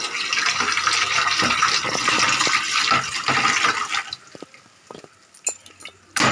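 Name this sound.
pouring liquid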